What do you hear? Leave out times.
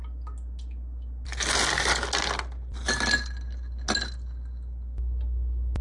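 Milk pouring from a carton into a steel frothing pitcher.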